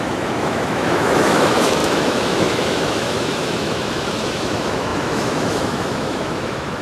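Ocean waves washing across a flat rock shelf, a steady rushing surge that swells about a second in and then eases.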